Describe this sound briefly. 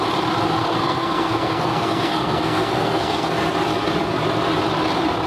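Waste oil burner running flat out, its flame blasting into a barrel furnace: a loud, steady rushing noise with an even hum underneath.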